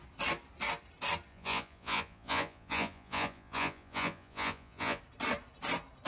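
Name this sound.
hand scraping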